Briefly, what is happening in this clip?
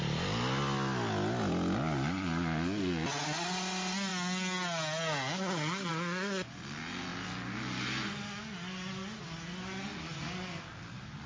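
Enduro motorcycle engines revving hard as riders race past, the pitch climbing and dropping again and again through the gears and throttle blips. The sound changes suddenly a few times as one bike gives way to another.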